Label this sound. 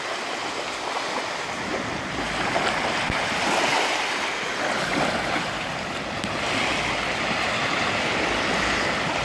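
waves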